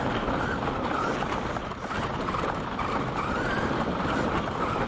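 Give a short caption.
RC car driving over a rough chip-seal path, heard from on board: a steady rush of tyre and drivetrain noise.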